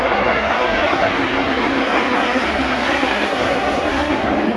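A pack of auto race motorcycles with 600 cc twin-cylinder engines accelerating hard down the opening straight just after the start: loud, steady engine noise from the whole field together.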